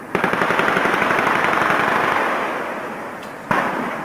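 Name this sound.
gunfire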